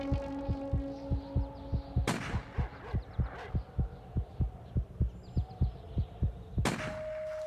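Horror-film soundtrack: a fast, heartbeat-like pulse of low thumps, about four to five a second, under a held drone. Two sudden loud stinger hits land about two seconds in and near the end. After the second hit the pulse stops and a single steady high tone is left ringing.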